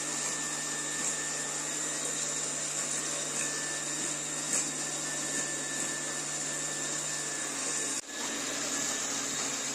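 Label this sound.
motor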